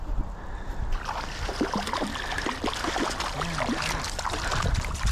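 Stream water gurgling and splashing close to the microphone, with splashes coming thick and fast from about a second in. Low thumps of wind or handling on the mic come near the start and near the end.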